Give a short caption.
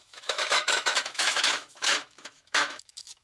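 Aluminium roll-top camp table being taken from its nylon carry bag and set up: a single knock.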